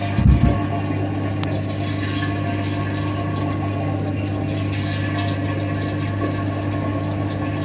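Candy washing machine's drain pump humming steadily, with water running out of the drum as the delicate spin phase begins. A single low thump about half a second in.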